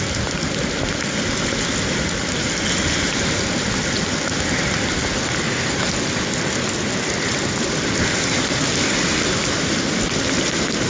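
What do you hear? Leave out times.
Steady rushing of the South Fork American River in major flood, mixed with falling rain, with a few sharp taps here and there.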